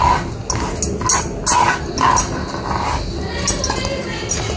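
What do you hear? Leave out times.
Kitchen handling sounds as soft gourd seeds and pulp are scraped by hand off a wooden cutting board into a mixer-grinder jar: light scrapes with scattered clicks and knocks.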